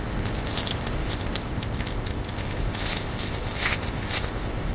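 Foil trading-card pack wrapper crinkling as hands tear it open and crumple it: a series of crisp crackles, the loudest about three and four seconds in.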